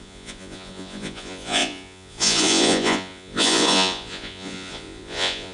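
A steel rule being handled on a painted wooden beehive box: a few light ticks and a small metallic clink, then two short scraping clatters about a second apart.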